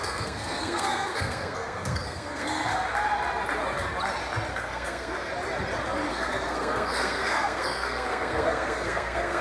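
Basketball bouncing on a hardwood gym floor during live play, with scattered thuds, under constant crowd chatter and shouting voices in a large gymnasium.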